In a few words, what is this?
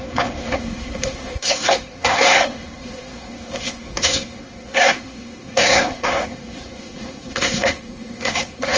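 utensils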